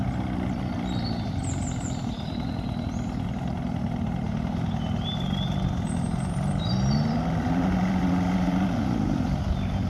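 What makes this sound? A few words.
outboard motor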